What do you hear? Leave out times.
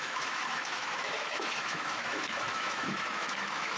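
Model railway train running on its track: a steady whir of the locomotive motor and wheels.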